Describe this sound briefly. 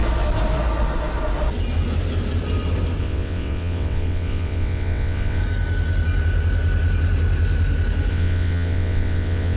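Norfolk Southern diesel freight locomotives passing with a steady drone.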